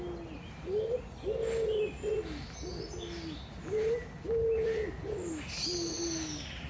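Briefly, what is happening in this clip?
A pigeon cooing in repeated low phrases of about five notes, one note in each phrase drawn out longer than the rest, with small birds chirping faintly and high above it.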